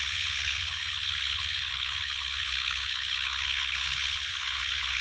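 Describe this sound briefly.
Massey Ferguson 185 tractor's diesel engine running steadily as it pulls a tiller through the field: a low rumble under a constant hiss.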